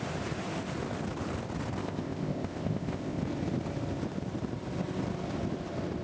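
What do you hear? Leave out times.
Rigid inflatable rescue boat underway: its engine running steadily under wind buffeting the microphone and water rushing past the hull, the engine note shifting a few times.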